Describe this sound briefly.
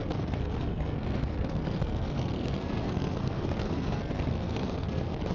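Loud, steady wind noise buffeting the microphone, with road rumble from the moving car.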